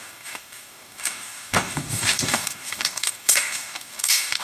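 Ratcheting keyless chuck of a DeWalt DCD771 cordless drill turned by hand, giving a string of sharp, irregular clicks from about a second in. These ratchet clicks mark a locking chuck.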